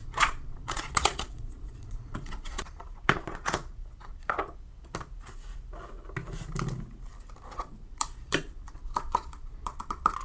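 Puzzle packaging being handled: a clear plastic box opened and plastic cube-puzzle spinners lifted out and set down, giving scattered sharp clicks, taps and scrapes of hard plastic with some light rustling.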